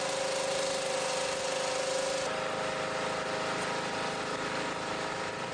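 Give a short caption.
An engine or motor running steadily, a drone with a strong held tone.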